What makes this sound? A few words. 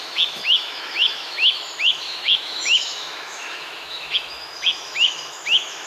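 bird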